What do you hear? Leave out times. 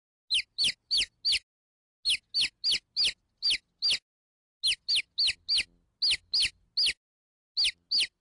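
Chicks peeping: loud, short calls that each fall steeply in pitch, given in quick runs of two to four.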